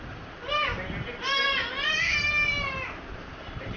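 A young child's high-pitched vocal squeal: a short call just under a second in, then a longer drawn-out one lasting about a second and a half.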